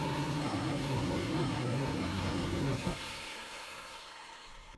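Corded jigsaw cutting a slot through a thick wooden board, its motor running with a steady buzz, then stopping about three seconds in and winding down.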